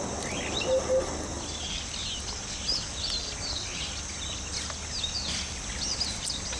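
Outdoor ambience of birds chirping over a steady high-pitched insect drone, with two short low notes about half a second in.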